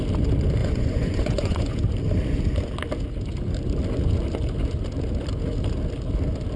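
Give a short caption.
Mountain bike descending a dirt trail: a low rushing noise of wind on the camera microphone and tyres rolling over dirt, with scattered clicks and knocks from bumps.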